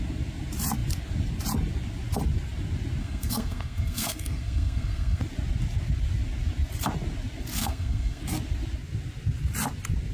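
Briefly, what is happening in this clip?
A knife chopping on a cutting board.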